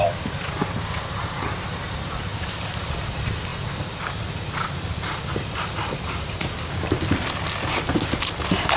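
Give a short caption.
Horse cantering over turf.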